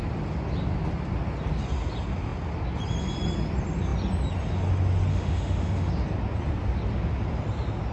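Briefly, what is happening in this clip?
Birds chirping briefly here and there over a steady low outdoor rumble that swells now and then.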